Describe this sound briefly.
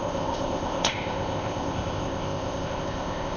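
Aquarium air pump humming steadily and bubbling through the tank water.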